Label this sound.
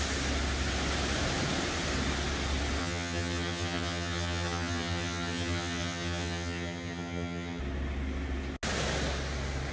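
truck wash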